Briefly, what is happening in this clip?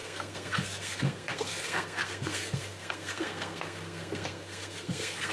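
Hands wiping out the inside of a small white plastic humidifier base with a tissue: rubbing and rustling with scattered clicks and knocks of plastic.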